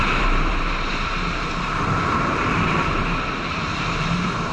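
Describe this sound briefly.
Wind rushing over the microphone outdoors, swelling and easing.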